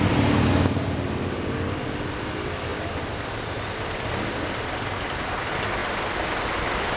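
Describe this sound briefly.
Car cabin and traffic noise from a car in slow, heavy traffic: a steady rush of engine and road noise.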